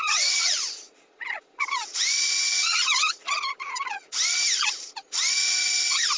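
Corded electric impact drill boring holes in a plastic bottle, run in repeated bursts on the trigger: the motor whine rises as it spins up, holds steady, and falls away on release, three longer runs with several short blips between them.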